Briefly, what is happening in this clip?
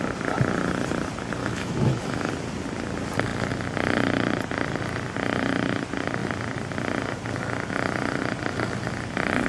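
Grey-and-white kitten purring steadily, a continuous pulsing purr.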